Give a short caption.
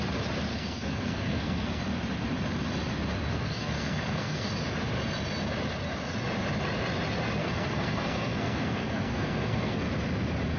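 Freight cars of a mixed freight train (covered hoppers and tank cars) rolling past close by. Steel wheels on rail make a loud, steady rumble and rattle, with occasional sharper clicks.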